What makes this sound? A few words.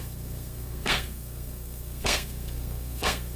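uniform snap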